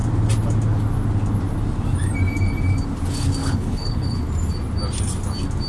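Volvo Carrus City bus running, a steady low hum with road-and-body noise at an even level.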